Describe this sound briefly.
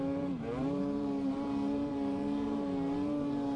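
Polaris 9R 850 two-stroke mountain snowmobile engine revved up and down again and again as the sled is worked loose and turned in deep snow.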